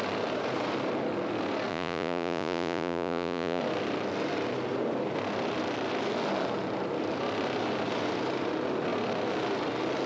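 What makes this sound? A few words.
motorcycle engine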